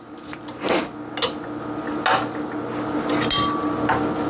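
A spoon scooping crème fraîche from its tub, with a few scattered clinks and scrapes against the container; the sharpest clink comes a little past halfway.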